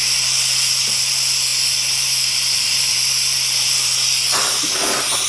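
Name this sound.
gas torch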